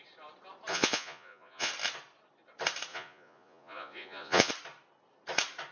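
Electric arc welder crackling in short bursts about once a second, tack- or stitch-welding a new steel exhaust pipe.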